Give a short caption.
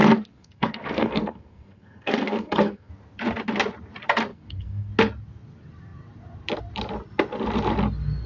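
Lumps of half-roasted edible clay (nakumat) clattering and scraping against each other as a hand stirs through them. The sound comes as about nine short rattling bursts with sharp clicks between.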